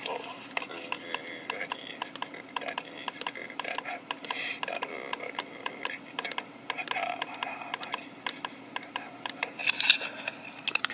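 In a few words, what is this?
tapping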